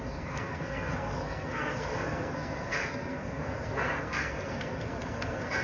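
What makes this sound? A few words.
animal call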